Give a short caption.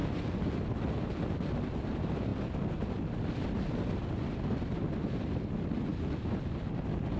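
Steady wind and road rumble from a car driving on a highway, with wind rushing over the microphone.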